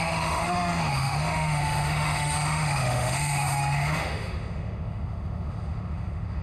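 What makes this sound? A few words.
vehicle engine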